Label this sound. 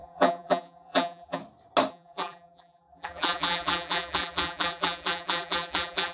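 power hammer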